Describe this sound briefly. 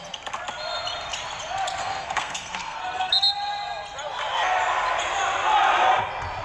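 Live basketball game sound in a gym: the ball bouncing on the court amid players' and spectators' voices.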